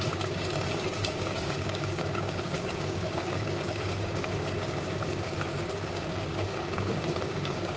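Mash daal (urad lentils) simmering in an aluminium pot on a gas burner: a steady, quiet bubbling hiss with faint scattered pops over a low steady hum.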